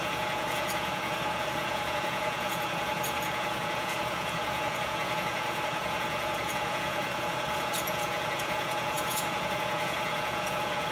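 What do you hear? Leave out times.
Electric pottery wheel running at a steady speed: a constant motor hum with a faint steady whine, while wet hands pull up the wall of a clay cylinder on the spinning wheelhead. A few faint light clicks come through now and then.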